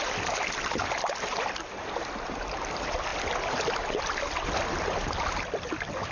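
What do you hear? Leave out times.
Shallow river water rushing past a kayak, a steady hiss.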